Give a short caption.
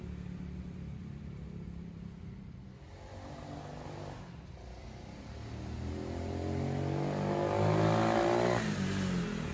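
Small single-cylinder four-stroke engine of a Honda CT70 minibike fitted with a Lifan 125 motor, on a test ride after carburetor jetting.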